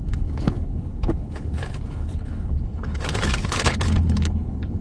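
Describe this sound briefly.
Low steady rumble of a car heard from inside the cabin.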